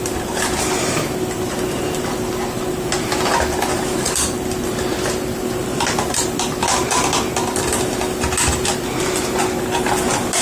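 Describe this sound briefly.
Small screwdriver prying at the snap tabs of a plastic dishwasher control-module housing.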